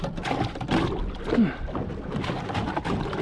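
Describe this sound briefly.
Trevally frame being crushed in a burley pot: irregular crunching, cracking and knocking of fish bones.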